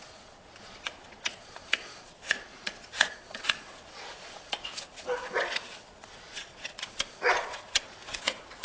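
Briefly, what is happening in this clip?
Hoof knife paring the sole of a horse's hoof.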